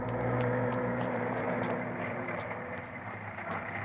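A motor vehicle's engine running steadily, cutting in suddenly after silence, with faint light clicks scattered through it.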